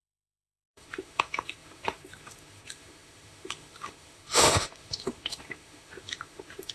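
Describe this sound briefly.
A person eating udon noodles.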